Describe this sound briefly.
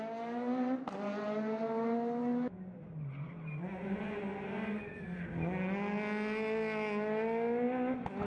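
Peugeot 208 rally car's engine revving hard under acceleration, its pitch climbing through each gear and falling sharply on lifts and downshifts, over several separate passes.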